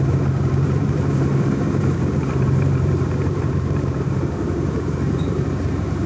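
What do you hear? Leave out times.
Ferry's engine running steadily, a low even hum heard inside the passenger cabin.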